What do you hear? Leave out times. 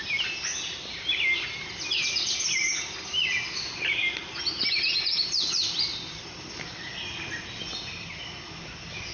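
Songbirds singing in an early-morning dawn chorus: many overlapping chirps and quick trills from several birds, faint against a steady outdoor background.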